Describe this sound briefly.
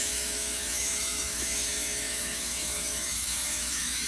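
Corded electric dog grooming clippers fitted with an attachment comb, running steadily as they are worked through a toy poodle puppy's curly coat.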